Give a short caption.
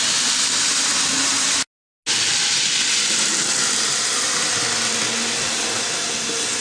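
N-gauge model train running on sectional track: a steady mechanical hiss of the small motor and wheels on the rails.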